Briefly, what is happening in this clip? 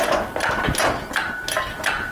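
One-ton shop crane being worked to lift a heavy air compressor on chains.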